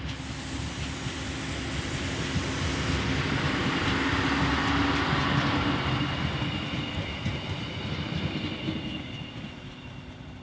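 Class 628 diesel multiple unit passing by. Its engine and wheels on the rails grow louder to a peak about halfway through, then fade away.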